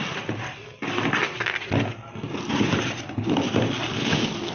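Clear plastic shoe wrapping crinkling and rustling as hands move plastic-bagged sports shoes about in their boxes, with a sharp tap about two seconds in.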